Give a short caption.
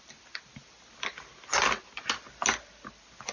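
Makeup cases and tools being handled: irregular light clicks and taps.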